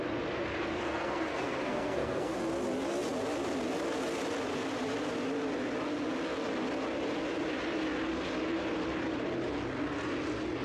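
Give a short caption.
A field of dirt late model race cars racing on a dirt oval, their V8 engines running hard in a continuous drone that swells as cars pass.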